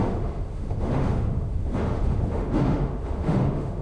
ratingen, cromforder allee, cromford museum
water frame - mehrteilige webanlage, sukzessive ein und ausgeschaltet - im industrie museum cromford - im hintergrund der zentrale wasserantrieb
soundmap nrw
topographic field recordings and social ambiences